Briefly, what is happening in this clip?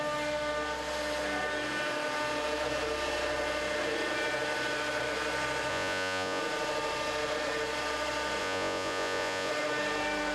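CNC router spindle running steadily, its round-nosed cutter carving a wooden board, with a set of steady whining tones.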